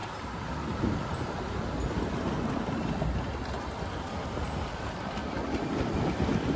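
Wind rushing over the microphone and road noise from riding an electric bike through city traffic, with a brief click just after the start.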